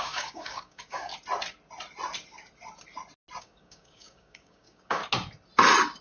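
A wooden spoon stirring a thick, simmering tomato meat sauce in a pan, making short, wet strokes about two or three times a second. Two louder strokes come near the end.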